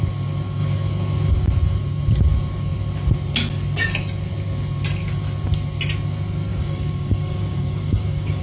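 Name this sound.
cutlery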